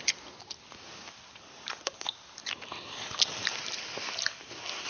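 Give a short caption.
Close-miked chewing of a mouthful of steamed rice: a string of small wet mouth clicks and smacks.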